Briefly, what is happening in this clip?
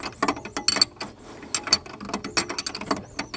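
Ratcheting wrench clicking in quick runs while a brake line flare nut is turned down into a brake master cylinder.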